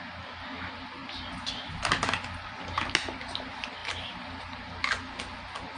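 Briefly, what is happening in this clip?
Small plastic clicks and taps from handling a cosmetic tube and container.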